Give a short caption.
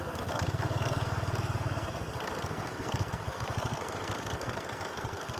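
Small motorcycle's engine running while riding, a rapid, even low exhaust pulsing.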